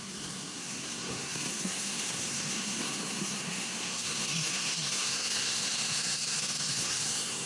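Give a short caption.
N gauge model trains running on the track.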